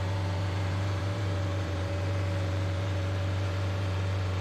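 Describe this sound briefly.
Engine of a Rayco Super RG50 stump grinder running steadily with an even, unchanging drone while the machine drives across the mulch.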